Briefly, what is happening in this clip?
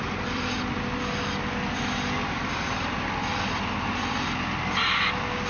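Diesel earthmoving machines running steadily: a Caterpillar 924H wheel loader tipping ballast from its bucket and a Liebherr 922 rail wheeled excavator slewing its boom.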